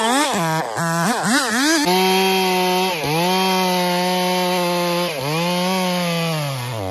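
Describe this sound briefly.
Large two-stroke chainsaw cutting into a thick tree trunk, its engine pitch sagging under load.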